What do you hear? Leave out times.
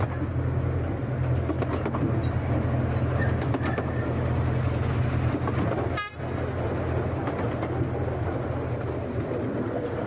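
Train running with a steady low rumble and wheel clatter on the rails.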